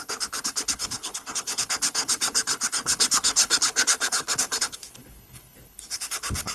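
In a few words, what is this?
colored pencil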